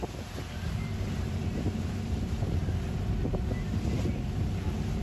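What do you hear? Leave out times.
Lobster boat engine running steadily at sea, with wind buffeting the microphone and water rushing and splashing along the hull.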